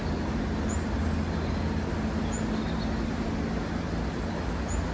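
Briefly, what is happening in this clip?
Steady outdoor ambience by a canal: an even hiss over a low rumble.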